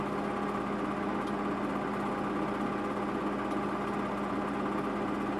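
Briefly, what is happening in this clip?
Steady mechanical hum with a few fixed tones over a hiss, unchanging throughout.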